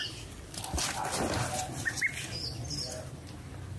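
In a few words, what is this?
animal chirps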